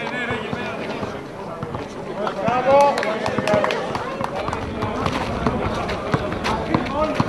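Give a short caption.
Sounds of a basketball game: scattered knocks of the ball bouncing and players moving on the court.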